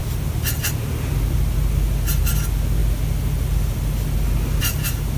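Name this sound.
paintbrush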